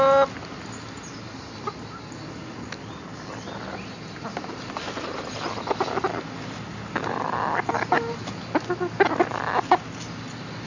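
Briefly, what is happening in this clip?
Chickens clucking softly close by, with a few sharp clicks between the clucks.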